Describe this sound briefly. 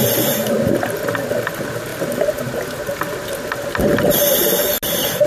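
Scuba regulator breathing heard underwater.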